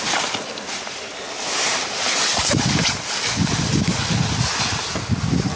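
A child climbing into a car's back seat: clothing rustling and rubbing against the seat, with a couple of light clicks and, from about halfway, a run of soft low bumps.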